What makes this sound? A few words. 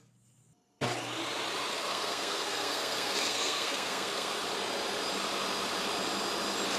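table saw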